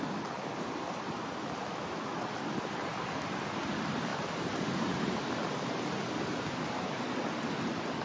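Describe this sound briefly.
Ocean surf washing onto a sandy beach.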